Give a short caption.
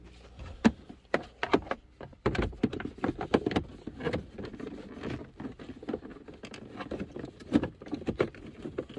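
Irregular clicks, knocks and rustling from hands handling and refitting plastic steering-column trim, with clothing brushing close to the phone's microphone.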